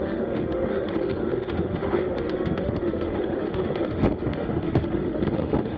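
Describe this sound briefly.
Steady rush of wind on the microphone and tyre and road noise from a road bicycle being ridden, with many small rattling clicks throughout.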